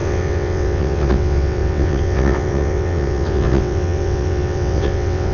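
Low, steady rumble and hum of a semi truck idling, with a few light clicks and knocks as a flat-screen TV is slid onto its wall mount.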